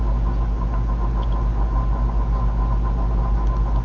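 Steady low background hum with a thin steady high tone above it, holding level throughout, with no speech.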